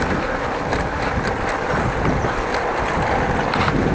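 Steady wind rush on an action camera's microphone while cycling, mixed with the rumble of bicycle tyres rolling over brick paving and a few faint clicks.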